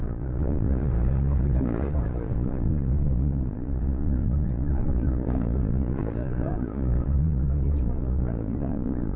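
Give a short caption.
A boat's engine running steadily, with muffled voices in the background.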